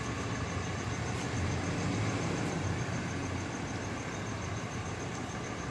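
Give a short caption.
Tow truck's engine running at a low, steady hum as the truck moves off across the lot.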